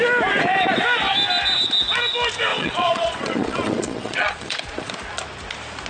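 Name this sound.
shouting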